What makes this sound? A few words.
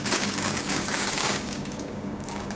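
plastic bag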